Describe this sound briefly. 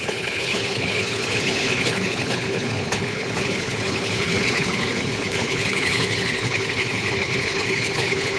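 Railway carriage rolling slowly through a station, heard from an open carriage window.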